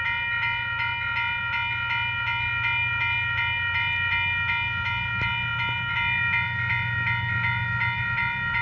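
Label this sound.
level crossing bells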